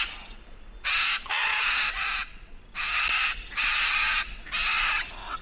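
Macaw squawking: about seven harsh, raspy calls, one at the start and then two runs of three close together.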